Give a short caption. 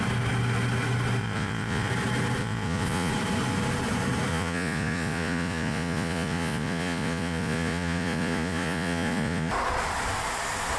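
Beriev Be-200 amphibious jet's turbofan engines running, with a loud rush of water along the hull as it skims the sea scooping up water. The sound changes abruptly several times.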